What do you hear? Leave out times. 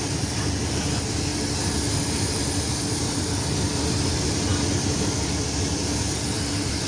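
Paint spray gun hissing continuously as it sprays red paint onto LPG cylinders, with a steady low hum underneath.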